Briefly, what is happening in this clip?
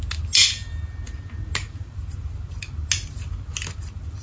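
Tools and small metal parts handled on a workbench: scattered clicks and knocks.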